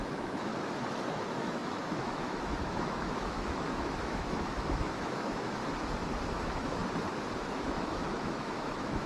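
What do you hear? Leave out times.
Small rocky stream running steadily over shallow riffles, an even, unbroken rush of water.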